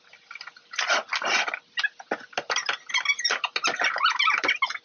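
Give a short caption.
Someone rummaging through boxes and bags in a loft: rustling and scraping with many small knocks and clicks, in short spells.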